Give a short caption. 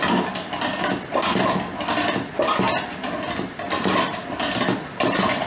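A 1915 hand-cranked glass-jar butter churn being cranked: the gears in its lid click and rattle.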